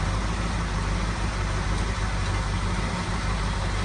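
Chevrolet square-body dually pickup's engine idling steadily.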